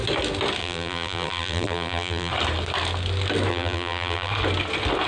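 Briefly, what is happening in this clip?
Metal spatula scraping and knocking against a nonstick frying pan as fried tofu cubes are stirred and tossed, in irregular clicks and scrapes over a light sizzle of oil.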